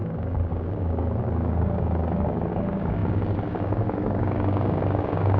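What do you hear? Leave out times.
Small helicopter's rotor and engine running as it flies close and passes overhead.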